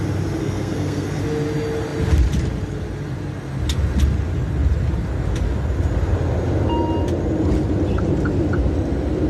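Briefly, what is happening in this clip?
ATR 72-600 turboprop rolling out on the runway just after touchdown, heard from the cockpit: a steady rumble of its Pratt & Whitney PW127M engines and propellers with wheel and runway noise.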